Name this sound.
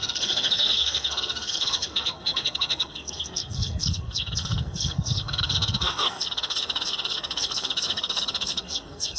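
birds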